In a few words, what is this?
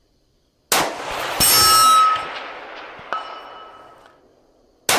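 rifle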